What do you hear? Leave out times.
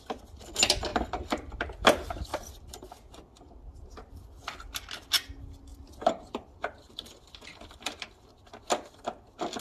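Irregular clicks, knocks and rattles of gloved hands working on plastic engine-bay parts and tools.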